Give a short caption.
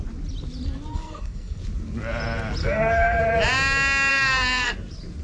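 Sheep and goats bleating.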